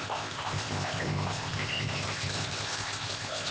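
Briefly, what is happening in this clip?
A motor engine running steadily nearby with a low, slightly pulsing hum, like a vehicle idling at the roadside.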